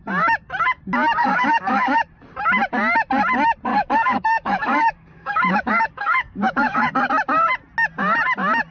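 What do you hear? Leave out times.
A large flock of geese calling, with many short honking calls overlapping into a continuous clamor and brief breaks now and then.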